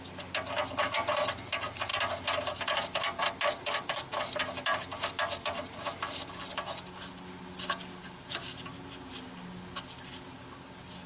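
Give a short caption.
Rapid small clicks and ticks as the oil drain plug is spun back into the oil pan by a gloved hand.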